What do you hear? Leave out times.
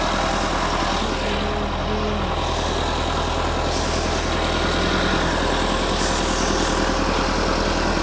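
Farm tractor engine running steadily while pulling a potato digger through the rows.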